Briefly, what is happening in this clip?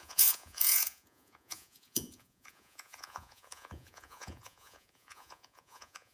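Ratchet socket wrench clicking in quick bursts, its pawl skipping on each back-stroke as the 19 mm buttstock nut is backed off through a long extension.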